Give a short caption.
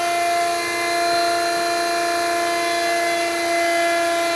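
Electric motor of a Ferber warp beam truck whining steadily as its powered functions are run from the control panel.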